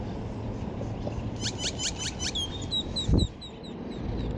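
A bird calling: a quick run of five sharp notes, then a string of short chirps, over steady background noise. A single loud, deep thump a little over three seconds in.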